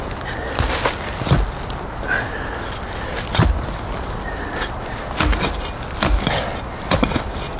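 Short-handled digging tool chopping into the forest floor: sharp, irregular strikes roughly every one to two seconds, with scraping of soil and leaf litter between them.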